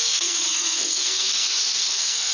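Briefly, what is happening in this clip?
Handheld angle grinder with a sanding disc running against hardwood, a steady high whine with the hiss of the disc on the wood.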